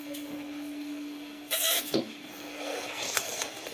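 A person eating from a metal bowl with a steel spoon: quiet mouth and spoon sounds, with one short, loud, noisy sound about two seconds in and a click right after. A steady low hum runs underneath.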